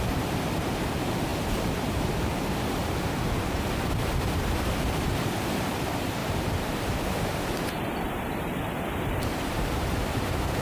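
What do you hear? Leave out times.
Steady rush of the Bono tidal bore: turbulent, breaking river water surging past.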